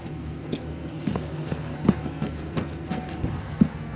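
A few scattered sharp knocks and clicks, about six in four seconds, as a firefighter handles the open cockpit door and gear of a light aircraft, over a steady low hum.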